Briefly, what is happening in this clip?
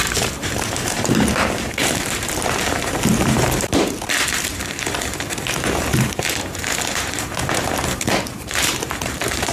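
Blocks of gym chalk crushed and crumbled between the hands: dense crunching and crackling, with frequent sharp snaps as pieces break off and powder falls.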